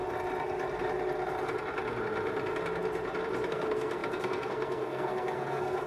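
Electric noodle-sheeting machine (Maksindo MKS-180SS, stainless) running steadily, its motor-driven rollers giving a constant pitched hum as dough is fed through them.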